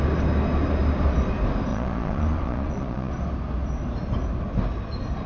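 Alstom Citadis 402 tram moving slowly past at close range: a steady low rumble of the vehicle on its track, easing off slightly toward the end.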